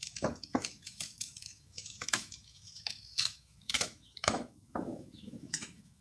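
A stencil sheet being peeled off a sprayed T-shirt: an irregular run of short crackles and clicks as it lifts away from the fabric.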